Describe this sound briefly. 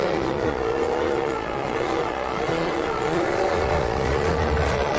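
RC snowblower's 3660 brushless motor whining as it drives the blower and throws snow.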